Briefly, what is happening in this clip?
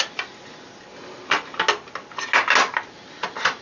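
Mossberg 500 pump shotgun barrel being fitted onto the receiver and magazine tube: a series of short metal-on-metal clicks and knocks in small clusters.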